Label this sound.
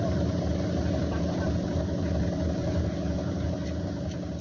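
excavator engine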